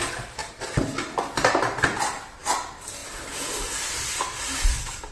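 Cardboard box and polystyrene foam packing blocks rubbing and scraping against each other as a boxed car stereo is pulled out, with a knock about half a second in and a dull thump near the end.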